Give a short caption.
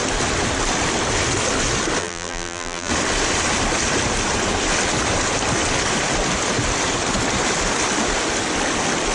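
Fast, shallow mountain river rushing over rocks as a steady, even wash of water noise.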